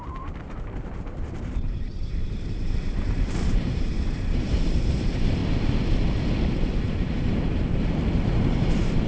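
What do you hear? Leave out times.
Wind buffeting the microphone of a camera held out on a pole from a tandem paraglider in flight.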